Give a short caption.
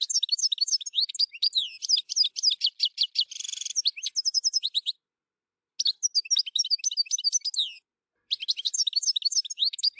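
European goldfinch, an Algerian bird, singing.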